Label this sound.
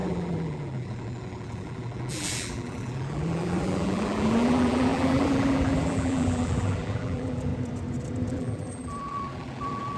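garbage truck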